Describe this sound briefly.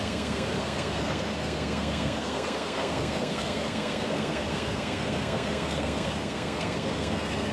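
RESTA mobile crushing line running, with the CH2 jaw crusher and its conveyors: a loud, steady, dense clatter of stone over a constant low machine drone.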